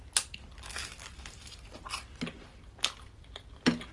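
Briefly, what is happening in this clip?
Someone biting and chewing jam-spread toast.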